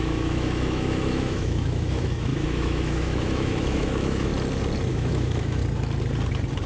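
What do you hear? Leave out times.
Honda ATC 200M three-wheeler's single-cylinder four-stroke engine running while riding, its revs rising and falling a little with the throttle. A few short rushes of noise come over it.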